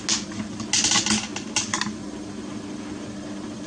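A quick run of light, sharp clicks and taps during the first two seconds, then they stop, leaving a steady low hum underneath.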